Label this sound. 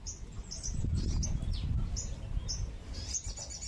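sunbird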